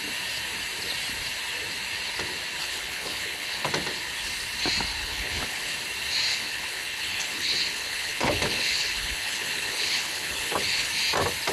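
Occasional knocks and scrapes of a small hand tool working garden soil, the loudest about eight and a half seconds in and again near the end, over a steady high hiss of outdoor background.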